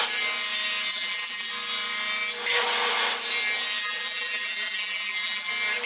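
Table saw running and cutting a shallow groove, about 1/4 inch deep and 3/4 inch wide, into 3/4-inch Baltic birch plywood as the panel is pushed over the blade. It is a steady whine with cutting noise, dipping briefly a little under three seconds in.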